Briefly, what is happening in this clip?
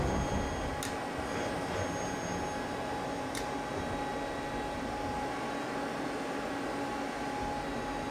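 Steady hum of an idling Mazak CNC lathe.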